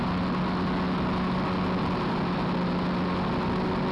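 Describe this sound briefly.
Suzuki Hayabusa's inline-four engine pulling at a steady cruise.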